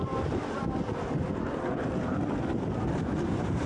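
Stand-up jet ski engines running hard at racing speed, a steady loud drone, with wind buffeting the microphone.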